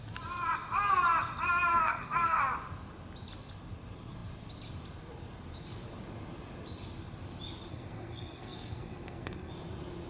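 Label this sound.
crow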